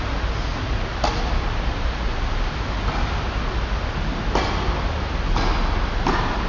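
Tennis balls struck by rackets in a doubles rally: about six sharp pops at uneven intervals, several close together in the second half. A steady rush of background noise runs underneath.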